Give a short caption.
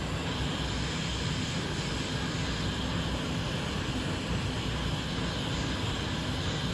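Oxy-acetylene torch with a cutting tip hissing steadily while heating steel, over the steady roar of a torpedo heater running.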